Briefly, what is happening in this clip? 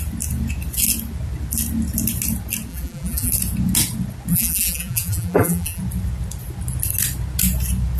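Small scissors snipping ribbon, a run of quick, irregular snips as excess ribbon is trimmed from the petals of a ribbon flower.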